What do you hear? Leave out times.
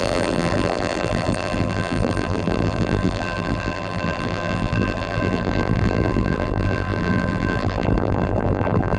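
Double-stack intermodal freight cars rolling past at close range: a heavy rumble with repeated wheel clicks over the rail joints.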